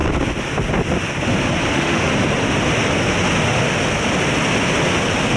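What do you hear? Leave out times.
Hurricane-force wind with wind-driven rain, a steady loud rush with heavy wind noise on the microphone.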